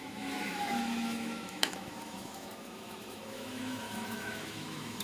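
A steady machine-like whir with faint held tones, broken by a sharp click about one and a half seconds in.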